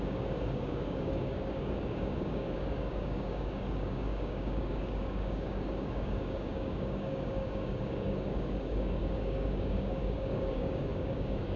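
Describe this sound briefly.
Washtec WS240 tunnel car wash running, heard from inside the car: water spraying and streaming over the windscreen against the steady noise of the wash machinery, with a steady whine throughout.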